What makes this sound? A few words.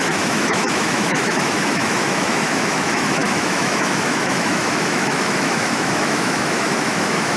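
river rapids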